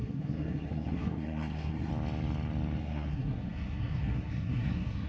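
Radial piston engines of several Stearman-type biplanes at full takeoff power as they lift off together in formation: a loud, steady, overlapping propeller drone.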